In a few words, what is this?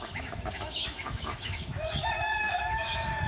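rooster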